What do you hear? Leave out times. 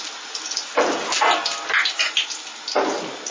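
Kitchen tap running into a sink in short, irregular splashes, as when food or utensils are rinsed under the stream.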